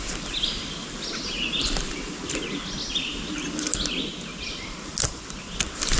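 A few sharp clicks from a spinning reel being handled: one about three and a half seconds in, then two close together about a second and a half later. Faint bird chirps sound in the background.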